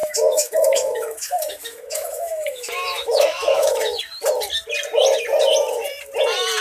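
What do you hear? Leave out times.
Male tangerine Eurasian collared dove cooing over and over in low, rolling phrases with short pauses.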